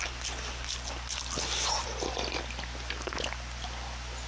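Close-miked chewing and lip-smacking of someone eating a crispy pan-fried potato pancake, a run of small scattered wet clicks.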